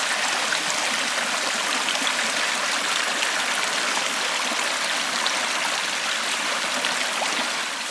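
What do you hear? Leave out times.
Small waterfall splashing over boulders into a shallow pool.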